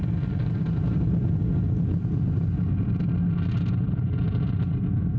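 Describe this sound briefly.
Ariane 5 ECA lifting off, its two solid rocket boosters and Vulcain 2 core engine burning together.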